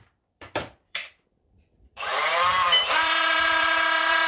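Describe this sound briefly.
Brushless motor of a WLtoys WL915 RC speed boat run on the bench out of the water. It gives a few short throttle blips.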